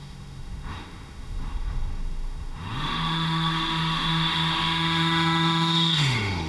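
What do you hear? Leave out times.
HPI Baja 1/5-scale RC car's petrol two-stroke engine idling.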